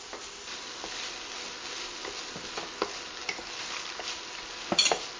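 Wooden spatula stirring and scraping a sizzling filling of onion, peppers, bacon and cream cheese around a hot nonstick skillet, with the cream cheese melting in. A steady sizzle runs under scattered small scrapes and taps, and a short, loud clatter comes about four and a half seconds in.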